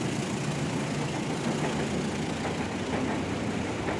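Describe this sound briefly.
Coaches of a locomotive-hauled passenger train passing close at speed, with a loud rushing noise and wheels clicking over rail joints.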